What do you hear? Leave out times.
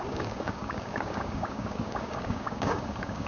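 Metal spoon scraping and tapping against a plastic strainer as it presses ground soybean pulp to strain out soy milk, in short irregular clicks over a steady rushing background noise.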